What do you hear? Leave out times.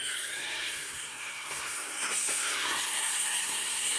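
Oxy-LPG gas cutting torch hissing steadily while it burns through a steel rail, with three brief louder bursts.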